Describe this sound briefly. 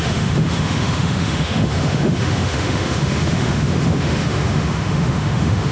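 City traffic heard from a moving vehicle: a steady low rumble of engine and tyre noise.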